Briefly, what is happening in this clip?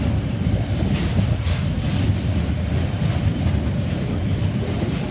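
Wagons of a long freight train rolling past close by: a steady loud rumble of wheels clattering over the rail joints, with a brief high wheel squeal now and then.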